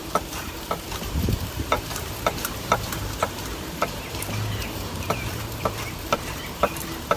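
Knife chopping on a cutting board: a run of short knocks, about three a second, with a brief pause about a second in.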